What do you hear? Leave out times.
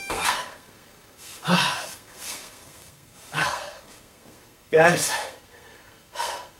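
A man breathing hard and gasping after strenuous exercise.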